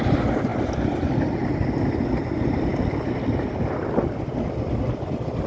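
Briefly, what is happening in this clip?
Massey Ferguson 300 combine harvesters running in the crop: a steady mechanical din of engine and threshing machinery.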